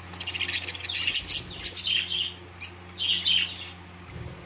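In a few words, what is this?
budgie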